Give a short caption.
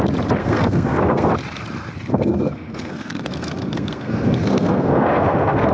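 Wind rushing over an action camera's microphone at riding speed, mixed with knobby mountain-bike tyres rolling over dusty dirt and loose stones and the bike knocking and rattling over bumps. The noise is steady and loud apart from two brief lulls.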